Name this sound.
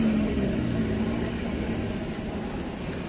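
car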